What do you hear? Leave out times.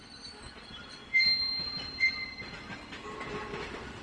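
Steel wheels of a 103-series electric train squealing as it rolls through the yard tracks. The squeals come again and again, shifting in pitch, with sharp clicks and knocks from the wheels and rails.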